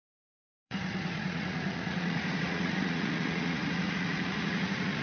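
Glass-bottom boat's engine running steadily, cutting in suddenly about a second in.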